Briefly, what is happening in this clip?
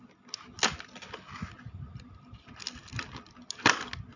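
Unboxing handling noise from clear plastic packaging and a cardboard box. Plastic rustles and crinkles with irregular sharp clicks and crackles, a few of them louder.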